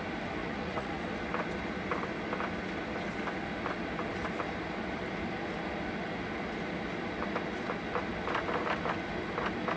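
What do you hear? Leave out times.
Cabin noise of a Boeing 737-800 taxiing: the CFM56 engines' steady whine and hum at idle.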